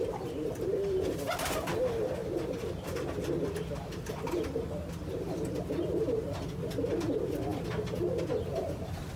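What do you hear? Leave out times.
Domestic pigeons cooing in repeated low warbling phrases, with a few sharp clicks among them.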